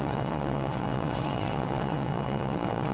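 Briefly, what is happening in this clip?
Steady cabin noise of a Boeing 737-500 climbing: the CFM56 jet engines and the rushing airflow make an even, low roar that does not change, with a faint high steady tone above it.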